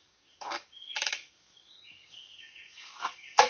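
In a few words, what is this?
mallet on bamboo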